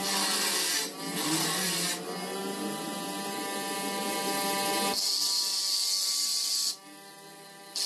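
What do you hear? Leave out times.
Electric bench grinder fitted with a cutting disc.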